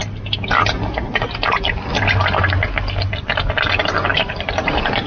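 Engine oil running out of a loosened spin-on oil filter on a Suzuki Jimny, falling as a dense, irregular patter of drips and splashes.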